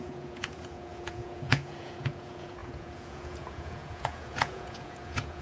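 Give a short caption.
Irregular small clicks and ticks of a screwdriver turning out the motor-module screws of a metal version 6 airsoft gearbox, about a dozen in all.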